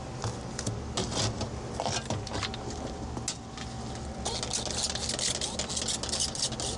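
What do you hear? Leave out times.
Hand scrubbing on a refrigerator's surfaces, as a stained fridge is cleaned: repeated bouts of rubbing strokes.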